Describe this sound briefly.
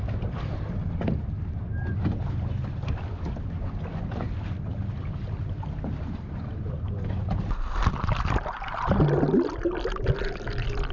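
Small motorboat on open sea: a steady low engine rumble with wind and water noise.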